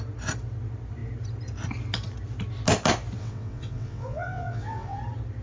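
Two sharp plastic clicks a fraction of a second apart, about three seconds in, from handling a baby lotion bottle, over a steady low hum. A short high, rising call follows about a second later.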